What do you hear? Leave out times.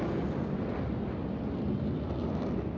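Military fighter jet flying overhead.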